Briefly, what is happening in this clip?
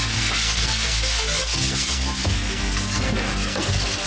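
Hand wet-sanding of a painted carbon bicycle frame with abrasive paper.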